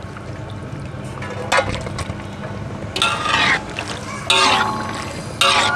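A wire-mesh skimmer and a metal ladle scrape and clank against a large metal wok, lifting boiled button mushrooms out of hot water. There are four strokes, one of them a longer scrape, and the last leaves a ringing tone that trails off.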